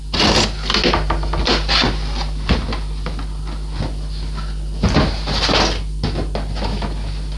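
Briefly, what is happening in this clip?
Cardboard model-kit boxes being handled, lifted out of a large outer box and set down: irregular knocks, scrapes and rustling of cardboard.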